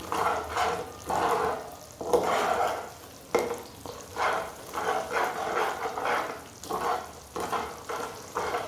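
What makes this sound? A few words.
stirring pan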